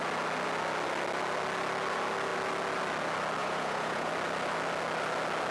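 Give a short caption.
Engine of a small off-road vehicle running loud and steady while it drives along a rough dirt track.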